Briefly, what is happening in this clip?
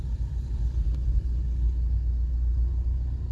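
Steady low rumble of a car driving, heard from inside the cabin.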